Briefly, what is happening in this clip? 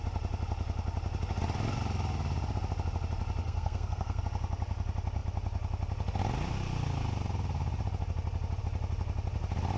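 Honda VTR250's V-twin idling through its stock muffler, with three throttle blips that rise and fall.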